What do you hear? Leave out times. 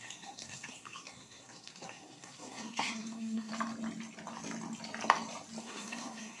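Chicken pieces deep-frying in hot oil, with a continuous sizzle and many small crackles. Now and then the slotted spoon clinks and scrapes against the pan as the pieces are turned and lifted.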